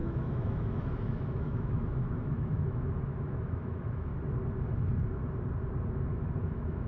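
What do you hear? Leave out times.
Steady low road and engine drone inside a moving car's cabin.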